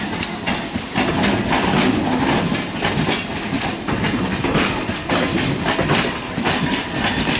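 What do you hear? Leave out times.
Electric multiple unit suburban train passing close at speed.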